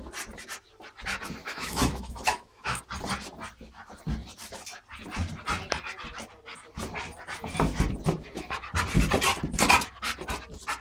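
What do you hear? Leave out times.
Dog panting as it plays, with irregular knocks and scuffs from a rubber balloon being nosed and batted about.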